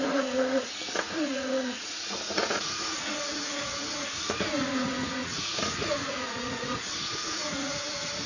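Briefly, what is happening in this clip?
Angle grinder with a sanding disc running against wooden pieces.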